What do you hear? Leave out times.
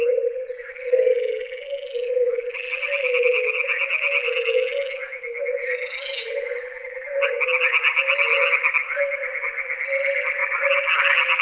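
A frog chorus: many frogs croaking in a dense, fast-pulsing chatter over a steady, wavering lower drone.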